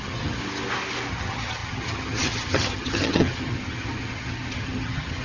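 Steady low mechanical hum, with a few soft clicks and a dull knock a little past halfway, and low rumbling thumps near the end.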